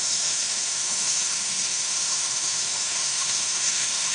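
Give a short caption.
Whole ikan kerisi (threadfin bream) shallow-frying in hot oil in a metal wok, sizzling steadily in a dense, even hiss.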